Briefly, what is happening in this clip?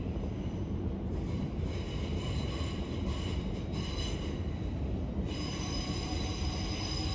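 Electric passenger train running on the rails with a steady low rumble.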